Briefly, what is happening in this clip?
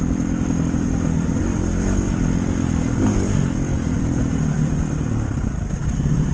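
Dirt bike engine running under load as it is ridden along a rough single-track trail.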